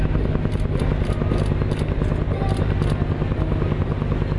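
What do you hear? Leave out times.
Steady low mechanical hum of a large warship's machinery, with scattered faint clicks over it.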